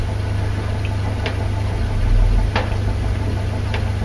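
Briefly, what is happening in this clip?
Kontax Stirling engine running on heat from an electric hotplate and turning its fan, giving a steady low hum. A few light, irregular ticks sound over it.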